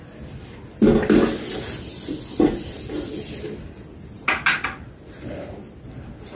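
Eraser rubbing across a whiteboard, wiping it clean in scratchy strokes starting about a second in and dying away after about four seconds. A few short knocks come in the middle and a little later.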